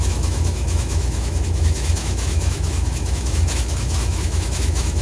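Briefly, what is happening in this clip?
Plastic shaker jar of Lawry's Salt Free 17 seasoning shaken over a bowl.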